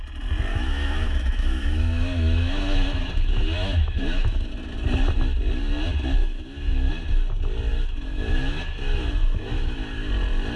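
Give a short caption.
Husqvarna dirt bike engine revving up and down as it climbs a rutted, rocky trail.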